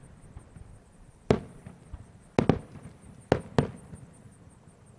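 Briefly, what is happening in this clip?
Aerial firework shells bursting high overhead: a string of sharp bangs at irregular intervals, each with a low rumbling tail.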